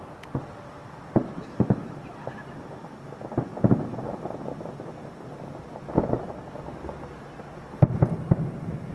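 Aerial firework shells bursting overhead in a string of irregular booms, several coming in quick pairs, each with a short rumbling tail; the loudest bursts come near the end.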